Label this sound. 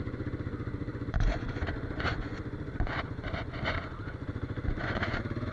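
ATV engine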